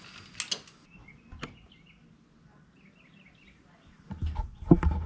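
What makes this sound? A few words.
handling noise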